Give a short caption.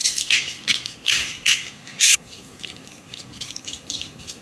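Kitchen food-preparation sounds: scattered taps and clicks of utensils and containers.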